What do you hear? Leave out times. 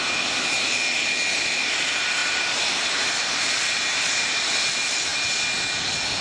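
English Electric Lightning jet fighters taxiing, their Rolls-Royce Avon turbojets running at taxi power. The sound is a steady, high, layered whine that drifts slowly in pitch over a continuous rush of jet noise.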